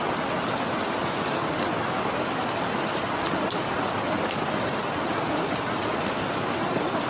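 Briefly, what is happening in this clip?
Steady rain falling, with single drops ticking sharply here and there over the even patter.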